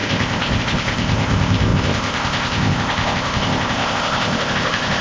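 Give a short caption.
Land Rover Series station wagon's engine running off-road through mud, its revs rising and falling.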